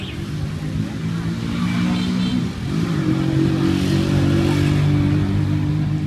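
An engine running close by, steady, with its pitch dipping and then rising again about two and a half seconds in before settling a little louder.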